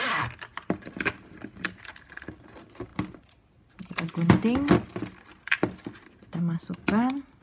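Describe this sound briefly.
Stiff plastic strapping band clicking and rasping as it is threaded and pulled tight through a woven piece by hand: irregular sharp ticks and scrapes with short pauses between them.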